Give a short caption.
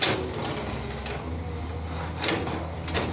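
Komatsu hydraulic crawler excavator running with a steady diesel drone, over which come repeated knocks, clanks and scrapes as its bucket works against limestone rock.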